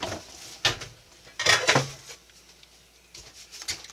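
Cookware being handled: a few separate knocks and clinks of a frying pan and a ceramic bowl, the loudest about two seconds in, then lighter clicks near the end.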